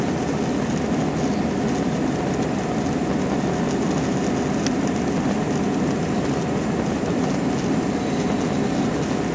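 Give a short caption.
Steady low drone inside a jet airliner's cabin during the climb after takeoff: engine and airflow noise through the fuselage, even throughout.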